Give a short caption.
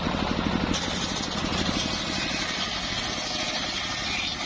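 Homemade engine-driven circular sawmill running steadily, its large blade ripping a long hardwood slab lengthwise.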